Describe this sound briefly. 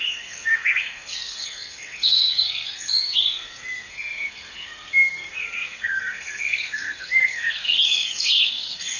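Wild birds chirping and singing, many short calls and quick sweeping notes overlapping, coming and going in clusters.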